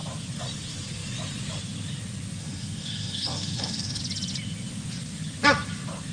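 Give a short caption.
A steady chorus of frogs trilling in fast repeated pulses.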